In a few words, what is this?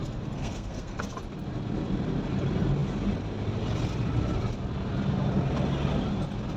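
car engine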